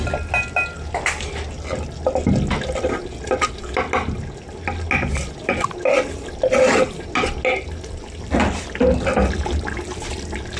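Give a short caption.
Kitchen work with water: irregular clinks and knocks of pots, dishes and utensils over running or splashing water.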